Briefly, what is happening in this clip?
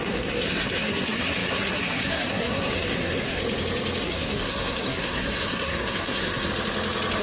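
Four-cylinder petrol engine of a 2014 Hyundai Sonata Hybrid running steadily at idle, heard from close over the open engine bay.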